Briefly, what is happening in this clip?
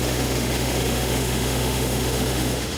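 Engine of a large tracked wood chipper running steadily as the machine is driven along.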